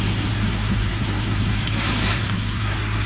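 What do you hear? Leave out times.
Tractor engine running at a steady speed while towing a field sprayer: an even, unchanging low drone. A few sharp clicks stand out above it.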